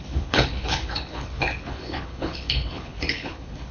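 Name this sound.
eating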